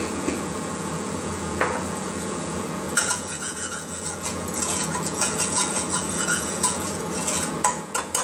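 A metal spoon stirring and scraping onion-garlic-tomato masala in a pressure cooker, with repeated clinks against the pot from about a third of the way in, over a faint sizzle of the paste frying in oil.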